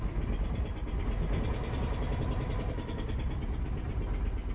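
Fishing boat's engine running steadily.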